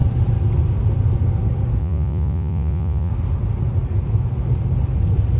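Steady low rumble of a car's engine and road noise, heard from inside the cabin.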